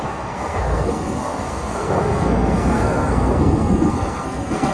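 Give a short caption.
MBTA Blue Line 700-series subway car running along the track, heard from inside the car: a continuous rumble of wheels on rail that swells louder and eases off a couple of times.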